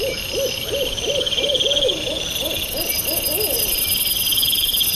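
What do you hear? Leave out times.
Night insects, crickets, chirping steadily in overlapping rhythmic series of high-pitched chirps.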